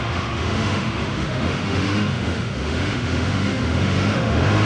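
Sport quad (ATV) engines revving up and down under load as the quads climb and run across soft sand dunes.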